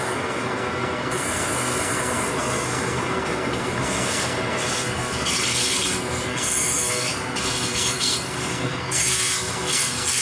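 Double-stack container wagons of a freight train rolling past, a steady rumble of wheels on rail with many steady squealing tones. From about halfway on, short high screeching bursts come and go several times, typical of wheels squealing against the rail.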